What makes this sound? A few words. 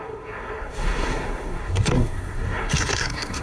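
rifle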